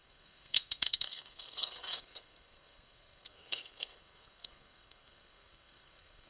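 Handling noise of a glass jar: a quick run of sharp clicks and scrapes about a second in, and a shorter scrape near four seconds.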